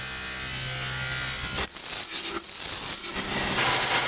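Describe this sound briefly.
A workshop machine's electric motor running with a steady hum.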